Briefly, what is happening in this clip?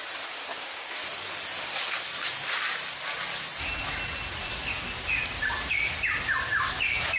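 Forest ambience: small birds chirping and a steady high insect drone.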